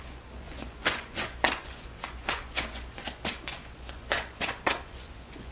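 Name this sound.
playing cards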